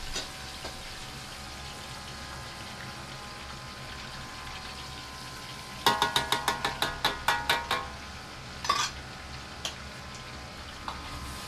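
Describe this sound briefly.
Mapo tofu sauce simmering and sizzling in a wok over a gas wok burner, with the burner's steady low hum underneath.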